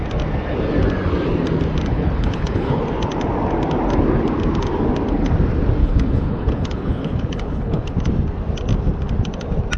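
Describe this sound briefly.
Steady wind rush on the microphone from a bicycle riding along a road, with motor traffic passing.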